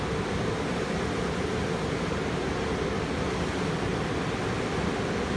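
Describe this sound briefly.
Car wash tunnel equipment running: water spray and dryer blowers make a loud, steady rushing noise with a low hum underneath.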